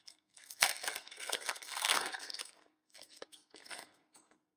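Foil wrapper of a trading card pack crinkling as it is opened by hand, with a sharp snap about a second in. Lighter crinkles follow near the end.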